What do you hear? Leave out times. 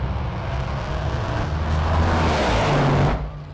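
Drag racing car making a full-throttle pass down the strip.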